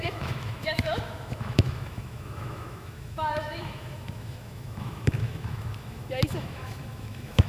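Soccer ball struck by passes on artificial turf: a handful of sharp kicks, a second or more apart, with short calls from players between them.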